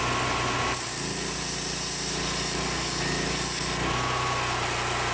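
A handheld air tool cutting through the rusted sheet-steel rocker panel. It turns harsher and louder from about a half to three and a half seconds in, over a steady mechanical drone that runs throughout.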